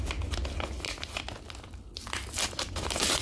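Hands crinkling and rustling a white mailing envelope as they open it, in uneven bursts that grow busier over the last second or so.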